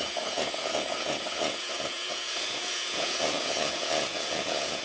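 Electric hand mixer running steadily, its whisk beating a runny hot chocolate mixture in a plastic bowl, with an uneven chatter over the motor's hum.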